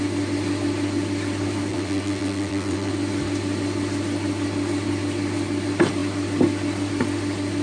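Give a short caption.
Chef's knife chopping boiled pork on a wooden cutting board.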